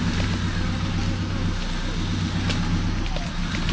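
Off-road competition vehicle's engine running steadily as the vehicle pushes through dense brush, with scattered sharp cracks of snapping vegetation.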